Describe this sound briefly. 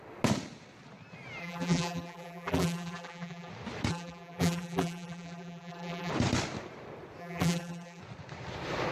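Aerial fireworks display.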